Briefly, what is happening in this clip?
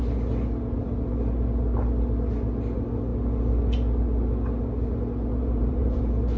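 Steady low electrical hum of a room or appliance, with a few faint small clicks and taps.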